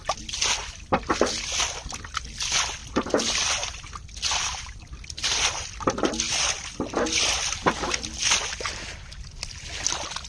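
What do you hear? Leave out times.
Hands sloshing and splashing through shallow muddy water while groping in the mud for fish.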